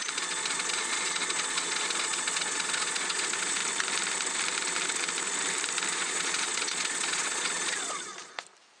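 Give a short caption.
Drill press running with its bit boring into a solid aluminum block: a steady motor whine mixed with cutting noise.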